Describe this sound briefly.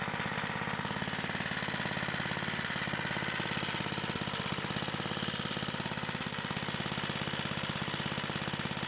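Small vintage air-cooled single-cylinder engine idling steadily with a rapid, rattly firing beat. It is warming up on its first run after sitting some 20 years, so that the old oil can be drained.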